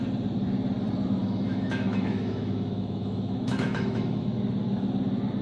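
A steady low hum, with three faint light clicks spread through it.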